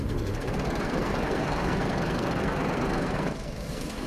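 Film projector running with a fast, steady mechanical clatter as a new reel starts, easing off about three and a half seconds in.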